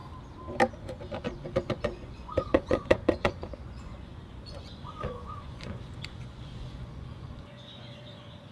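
Ratchet clicking in short quick runs as the transmission oil drain bolt is turned out of a Yamaha Vino 125 scooter's gear hub, with birds chirping in the background. Near the end the background changes to a quieter steady hum.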